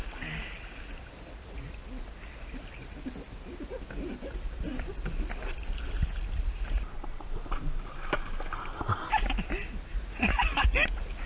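Kayak paddle strokes dipping and splashing in lake water, with scattered small splashes and drips and a sharp knock about eight seconds in.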